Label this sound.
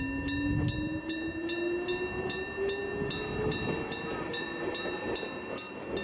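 crossing bell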